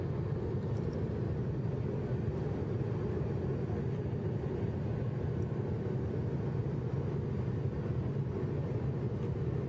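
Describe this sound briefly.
Jet airliner cabin noise on approach: a steady, low-pitched drone of the engines and airflow heard from inside the cabin.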